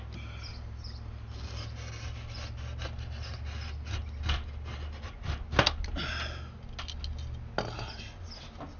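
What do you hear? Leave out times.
A utility knife scoring thin galvanized sheet steel along a steel straightedge, in repeated short scraping strokes.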